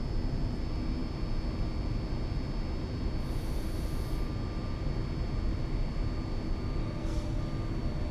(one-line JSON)
{"title": "Hauptbahnhof Bremen - platform 8 ventilation drone", "date": "2016-06-05 20:30:00", "description": "exhaust air fan drone at platform 8, Bremen main station\n(Sony PCM D50, Primo EM172)", "latitude": "53.08", "longitude": "8.82", "altitude": "7", "timezone": "Europe/Berlin"}